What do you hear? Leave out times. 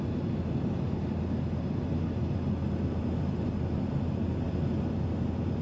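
Steady in-flight cabin noise of a jet airliner at a window seat: the low drone of the engines and the rush of air past the fuselage.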